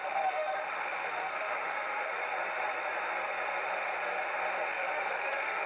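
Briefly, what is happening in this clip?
Steady hiss of FM radio static from a receiver's speaker, tuned to the AO-91 amateur satellite's downlink with no station transmitting.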